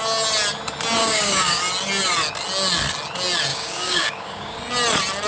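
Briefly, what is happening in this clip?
Handheld rotary tool with a sanding drum running at high speed against the edge of a bamboo cage ring, its pitch rising and falling over and over as the drum is pressed into the wood and eased off.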